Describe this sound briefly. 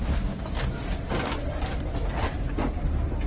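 Low wind rumble on the microphone, with a few scattered light knocks or clicks.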